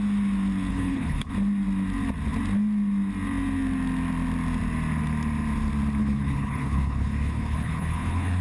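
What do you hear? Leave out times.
A vehicle engine running hard at high revs.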